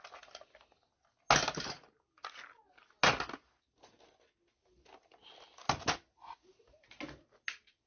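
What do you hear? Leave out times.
Irregular crinkles, rustles and knocks as clutter is picked up off a carpet: a plastic snack bag crinkling and plastic toys knocking together, in short bursts with pauses between.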